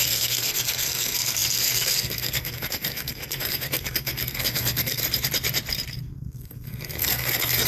Sound effects > Objects / House appliances
Chess pieces rattling.